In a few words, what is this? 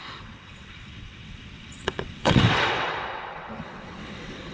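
revolver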